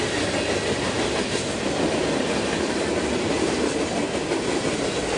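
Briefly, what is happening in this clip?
CN freight train's cars rolling past at steady speed: continuous rumble and clickety-clack of steel wheels over the rail joints.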